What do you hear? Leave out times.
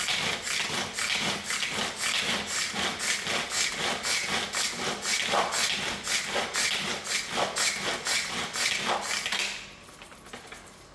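A hand-pulled string food chopper is worked over and over, its blades whirring and clattering round the plastic bowl in quick rhythmic pulses as they chop the contents.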